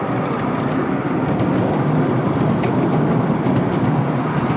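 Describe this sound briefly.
Ride-on miniature railway train rolling along its track: a steady rumble and clatter of wheels on rail.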